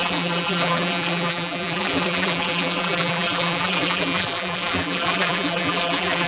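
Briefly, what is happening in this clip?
Honda GX-series small engine running steadily on propane, driving the pump of a 4-inch gold dredge.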